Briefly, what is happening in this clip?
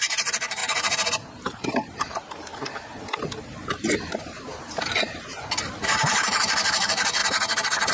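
A metal rod clamped in a bench vise being worked by hand.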